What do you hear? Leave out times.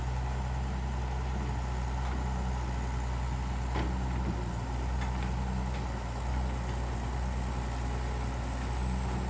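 Kobelco SK09 excavator's diesel engine running steadily while it digs, with a few light knocks.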